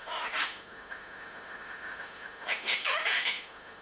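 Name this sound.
parrot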